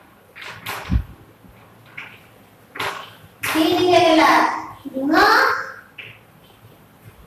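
Children's voices speaking in short phrases, the loudest about halfway through, with a brief low thud about a second in.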